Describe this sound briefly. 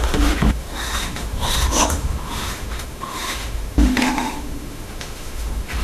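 Chef's knife slicing through a green bell pepper and knocking on a wooden cutting board: an irregular run of short cuts and knocks.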